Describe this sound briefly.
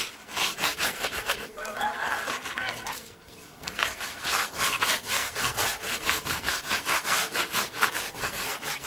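A bare hand rubbing dry red powder into a rough cement wall.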